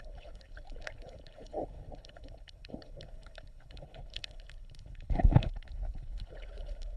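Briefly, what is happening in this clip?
Muffled underwater sound picked up through a waterproof camera housing: a steady watery rush and low rumble, broken by scattered knocks and several clusters of louder thumps as the housing is bumped and moved.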